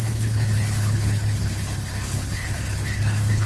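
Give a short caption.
Vehicle engine idling with a steady, unchanging low hum.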